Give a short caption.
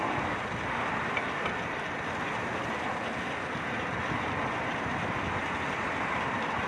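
Steady noise of riding a bicycle: tyres on the road and wind across the microphone.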